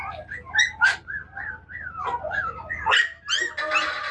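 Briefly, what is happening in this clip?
Month-old Griffon puppies yelping and whining over and over in high cries that bend up and down, while being held for their first vaccination injection.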